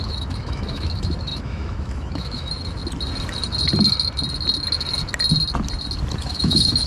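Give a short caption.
Steady low rumble of wind on the microphone.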